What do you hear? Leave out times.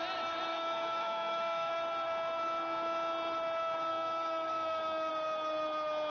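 Brazilian radio football commentator's goal call: a few shouted words.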